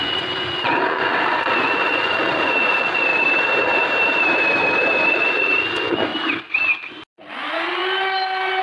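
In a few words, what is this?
power drill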